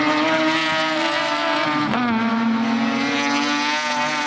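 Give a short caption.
Mazda RX-7 race cars' 13B rotary engines running hard through a corner, more than one car heard at once.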